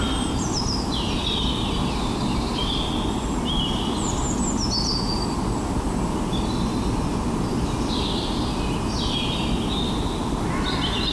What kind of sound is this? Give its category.
Soundscapes > Nature